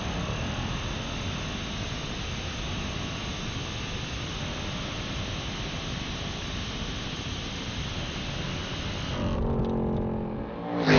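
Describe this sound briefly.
Hennessey HPE1000 Jeep Trackhawk's supercharged 6.2-litre V8 at full throttle, its revs climbing and dropping back at each upshift several times in a row. A long steady stretch of engine noise with a high whine follows.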